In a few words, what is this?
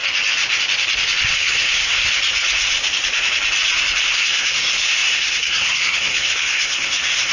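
insects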